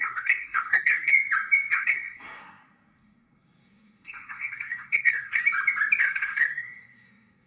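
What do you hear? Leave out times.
Yellow-vented bulbul singing two quick, bubbling phrases of chattering notes.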